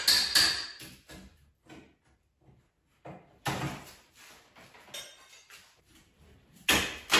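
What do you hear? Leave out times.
Knocking, banging and cracking from an interior drywall wall being broken apart by hand, coming in several clusters of quick sharp strikes with short pauses between.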